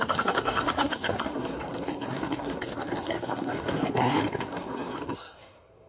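Water poured into a cooking pot to fill it, a steady stream that starts suddenly and stops about five and a half seconds in.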